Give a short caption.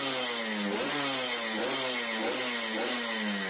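Yamaha RX-King's single-cylinder two-stroke engine being free-revved through an aftermarket 'telo' expansion-chamber exhaust: five quick throttle blips, each rising sharply and falling back.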